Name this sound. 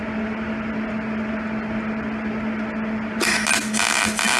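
MIG welder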